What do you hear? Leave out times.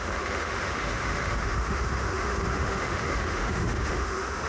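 Electric dirt bike being ridden.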